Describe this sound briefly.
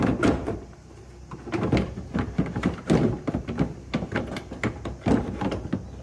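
Hands handling and fitting parts on top of a Suzuki K6A engine: irregular clunks, clicks and rattles in short clusters separated by pauses.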